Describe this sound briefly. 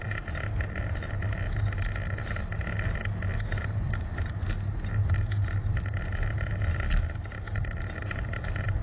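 Steady wind rush and road rumble on a bike-mounted GoPro while riding, with many small rattling ticks throughout.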